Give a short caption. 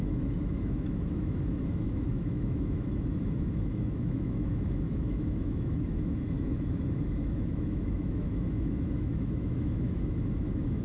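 Boeing 737-700 cabin noise in flight, heard from a window seat aft of the wing: the steady drone of the CFM56-7B engines and the airflow, with a faint steady high whine above it.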